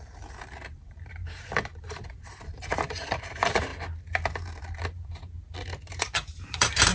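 Scissors cutting paper: an uneven series of snips with the rustle of the sheet being handled, the strokes bunched together in stretches.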